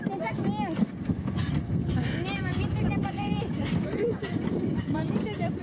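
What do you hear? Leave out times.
A rail handcar rolling along a track, its wheels rattling and clicking on the rails. People's voices and laughter sound over it.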